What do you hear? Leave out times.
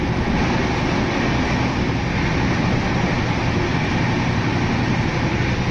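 A passenger express train running at speed, heard from an open coach doorway: a steady, loud rumble of wheels on rail.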